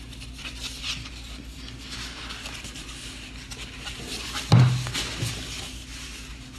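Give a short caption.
Pages of a paper picture book being handled and turned.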